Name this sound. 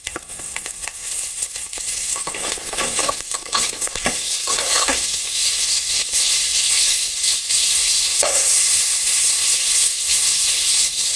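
frying fat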